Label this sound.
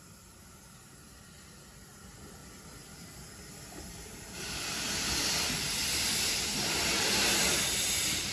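steam locomotive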